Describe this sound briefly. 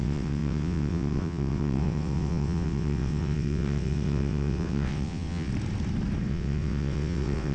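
Motorcycle engine running steadily while cruising on the road.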